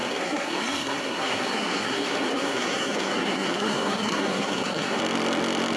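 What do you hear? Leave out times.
A vehicle engine running while driving along a rough gravel road, heard from on board.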